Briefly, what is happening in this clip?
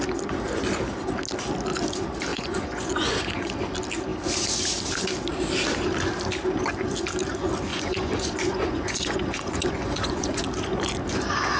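A person chewing and biting food close to the microphone, with many short sharp crunchy clicks scattered throughout, over a steady low hum.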